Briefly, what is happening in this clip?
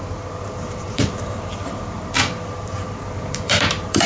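Small plastic Lego bricks and plates being handled and snapped together, giving a scattering of short, sharp clicks.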